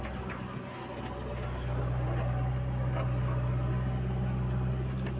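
Diesel engine of a JCB 3DX backhoe loader running steadily, getting louder about two seconds in as it works under load lifting and tipping a bucket of soil into a trolley.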